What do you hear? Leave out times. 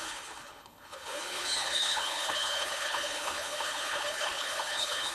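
Ridgid R8604 18V compact cordless band saw with a brushed motor cutting rebar.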